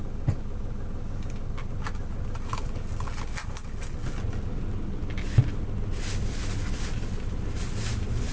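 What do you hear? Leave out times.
Takeout ramen being packed: light clicks and crinkles of plastic bowls and cling film.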